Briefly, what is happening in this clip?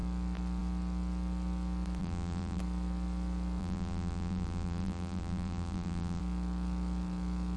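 Steady electrical mains hum with a buzz, holding one low pitch at an even level.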